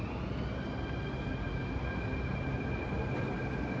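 Delhi Metro train pulling out of the station. Its electric motors give a whine that rises at the start and then settles into several steady high tones, over the low rumble of the cars.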